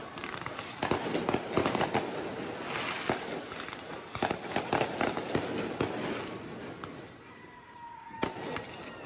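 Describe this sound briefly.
Fireworks going off in quick succession: many sharp bangs and crackles.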